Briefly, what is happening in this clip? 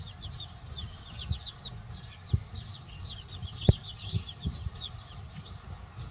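A brood of chicks peeping continuously, a dense run of short high cheeps, over a low steady rumble.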